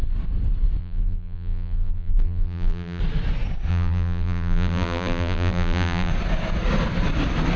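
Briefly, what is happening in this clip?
Northrop F-5's twin J85 turbojets.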